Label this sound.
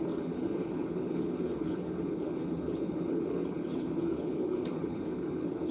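hammer on anvil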